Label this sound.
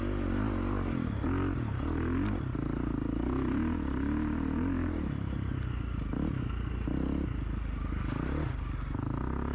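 motorcycle engine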